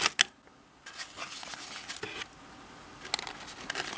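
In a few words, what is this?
plastic wrapper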